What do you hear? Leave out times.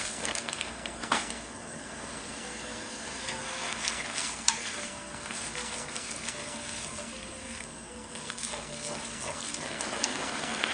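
Glass noodles (dangmyeon) sizzling and bubbling in a soy-sauce seasoning in a pan, tossed with wooden chopsticks that click and scrape against the pan.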